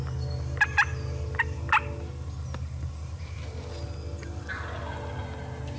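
Wild turkey calling: four loud, short, sharp yelping notes in quick succession about half a second in, over a steady low hum.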